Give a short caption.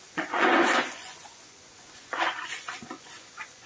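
Water sloshing and splashing in a plastic bucket as a kitten is washed by hand, in short irregular bursts.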